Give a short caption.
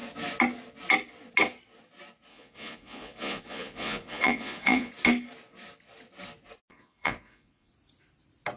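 Irregular sharp blows on wood, as in chopping or hammering timber.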